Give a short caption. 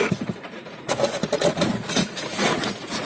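A new pleated cabin air filter and the plastic glovebox and filter-housing parts being handled.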